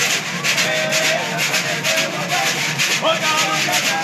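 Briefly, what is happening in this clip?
Cururu ensemble playing: a ganzá, a notched bamboo scraper, rasped in a fast, steady rhythm over strummed violas de cocho.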